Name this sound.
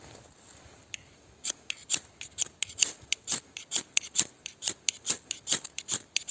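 ferro rod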